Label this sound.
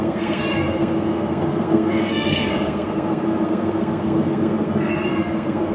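cat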